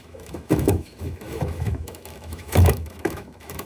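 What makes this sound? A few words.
knocking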